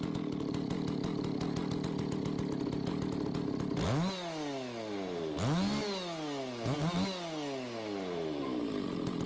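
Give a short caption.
Stihl 660 Magnum two-stroke chainsaw being started: a few sharp pulls.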